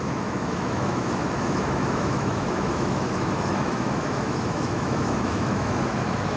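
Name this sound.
background noise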